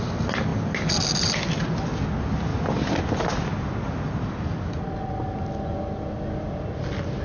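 Two short bursts of hiss, then scattered clicks and knocks of a burlap sack and a cable clamp being handled. A faint steady hum comes in about four and a half seconds in.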